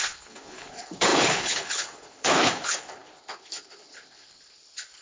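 Two loud revolver shots about a second apart, each with a short ringing tail, among fainter sharp clicks and pings.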